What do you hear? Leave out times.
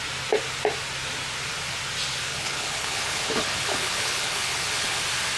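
Sliced onions sizzling in oil in a large metal kadai, with a metal spatula scraping and knocking against the pan as they are stirred.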